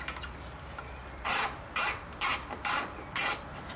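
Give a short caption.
Hand ratchet with an extension loosening bolts on a car's front frame, clicking in quick, even strokes. A few scattered clicks come first.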